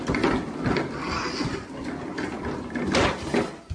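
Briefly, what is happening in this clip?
Hard plastic wheels of a toddler's ride-on toy car rolling and rattling as it is pushed over the floor.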